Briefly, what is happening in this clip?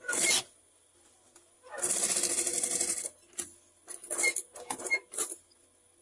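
Fabric rustling and rubbing as cloth is shifted under a sewing machine's presser foot.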